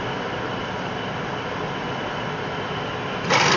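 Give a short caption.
Canon imagePROGRAF PRO-1000 photo printer working slowly through its paper-feed cycle.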